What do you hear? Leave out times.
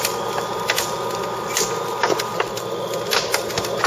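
Freshly lit wood fire of scrap pine and poplar lumber crackling in the firebox of a HOSS 500HE outdoor wood furnace, with irregular sharp pops. Under it runs a steady hum from the furnace's draft blower, just switched on to make the fire burn faster.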